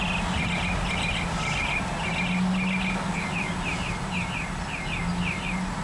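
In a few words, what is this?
bird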